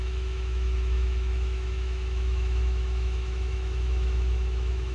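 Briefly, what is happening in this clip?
An engine running steadily with a low rumble.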